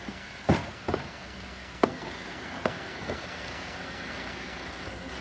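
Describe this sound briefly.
Rear-loader recycling truck's engine running as it moves and works, louder as it passes by.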